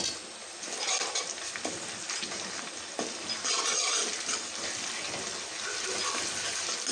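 Chopped onion and spices sizzling in hot oil in a metal kadai, with a steel ladle stirring and scraping against the pan in several short strokes.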